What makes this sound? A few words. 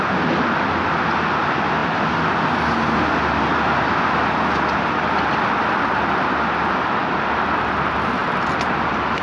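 traffic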